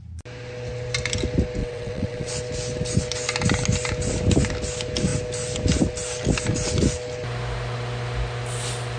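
Aerosol spray paint can spraying in a series of short bursts, about two a second, over a steady hum. The bursts stop a couple of seconds before the end.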